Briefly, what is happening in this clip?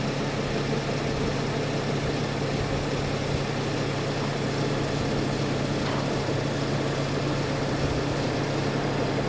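A vehicle engine idling.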